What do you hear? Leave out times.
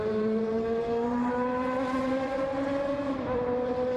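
Yamaha XJ6 motorcycle's inline-four engine running hard under acceleration, its pitch climbing slowly and steadily.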